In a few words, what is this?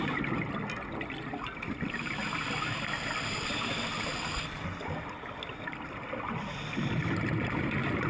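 scuba bubbles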